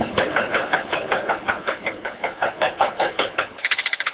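Power hammer striking in a steady rhythm of about five blows a second, then switching near the end to faster, lighter blows of about ten a second.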